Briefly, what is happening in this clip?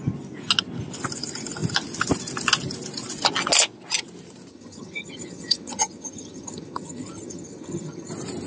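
A hand brush scrubbing rust off a steel katana blade in short, irregular scratchy strokes. Several sharp clinks and knocks break through.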